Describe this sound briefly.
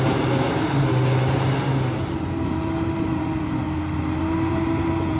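A John Deere 7450i forage harvester and a John Deere tractor running while chopping and loading grass: a steady, loud engine drone with held whining tones.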